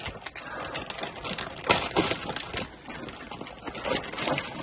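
Packing material rustling and crinkling as the next disc golf disc is pulled out of a cardboard box, with many irregular scrapes and small taps.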